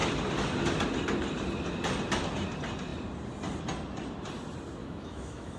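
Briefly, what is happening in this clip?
R142A New York subway train running at speed, its wheels clattering over the rail joints in a heavy rumble.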